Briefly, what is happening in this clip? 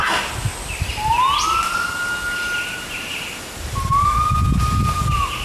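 Lar gibbon singing: long, pure hooting notes. The first rises slowly.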